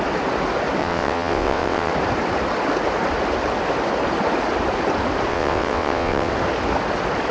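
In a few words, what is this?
river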